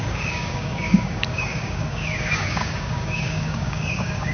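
Outdoor ambience: a steady low hum under short, high chirps and whistles that come every second or so, with one sharp click about a second in.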